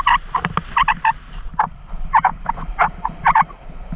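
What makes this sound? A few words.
footsteps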